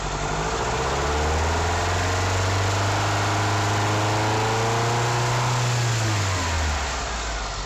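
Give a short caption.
Ford Escort's 1.6 CVH four-cylinder engine on twin Weber DCNF 40 carburettors revved from idle.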